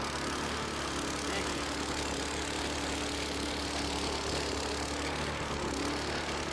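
Small single-cylinder 7 HP petrol engine of a homemade mini tractor running steadily with the throttle opened, driving the rotary tiller through the soil.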